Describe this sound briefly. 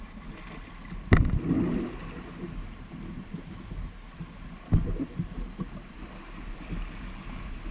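Kayak paddles dipping and splashing as an inflatable kayak is paddled through rippling river water, with wind on the microphone.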